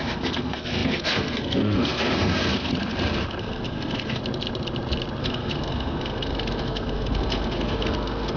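Homemade magnet motor running: the paper-clip reed switch contacts chatter in a fast, steady patter of tiny clicks as the magnet rotor spins. A few louder knocks and rustles come between about one and three seconds in, and a low hum comes up about halfway.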